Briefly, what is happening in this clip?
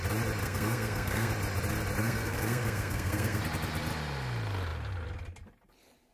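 Old Arctic Cat Phazer snowmobile engine running steadily at idle, its pitch wavering a little; this is its first run in about a year.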